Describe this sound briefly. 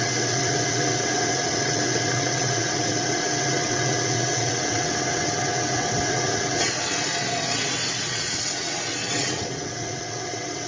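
An electric power tool works wood, its motor running steadily throughout, with four louder stretches where it cuts into the wood.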